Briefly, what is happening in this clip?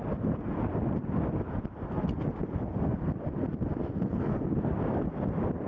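Wind buffeting the microphone of a moving cyclist's camera, a rushing noise that swells and fades in gusts, with road traffic beneath it.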